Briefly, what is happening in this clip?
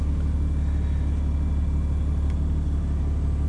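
Steady low rumble of a car's engine running, heard inside the cabin.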